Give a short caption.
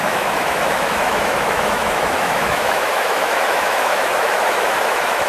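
Steady rush of flowing river water.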